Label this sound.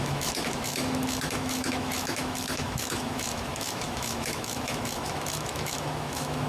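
ratchet wrench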